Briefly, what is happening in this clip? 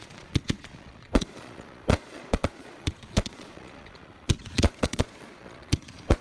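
Aerial fireworks bursting overhead in a rapid, dense string of sharp bangs.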